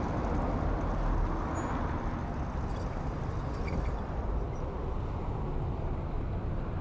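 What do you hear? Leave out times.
Road and traffic noise heard from a moving Talaria Sting R MX4 electric dirt bike: a steady, low rushing noise with cars around.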